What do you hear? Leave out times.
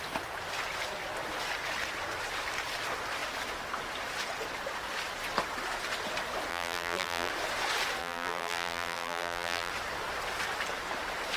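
Shallow creek water rushing over stones in a narrow slot canyon, with scattered clicks and splashes.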